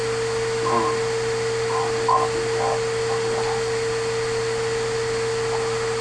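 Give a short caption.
A steady electrical hum with a clear, unchanging tone above it, as from the recording chain, and a few faint, brief sounds now and then.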